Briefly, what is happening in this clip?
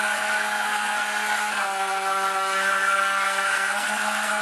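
Immersion (stick) blender running in a jug of cold-process soap batter, blending it toward trace as it thickens.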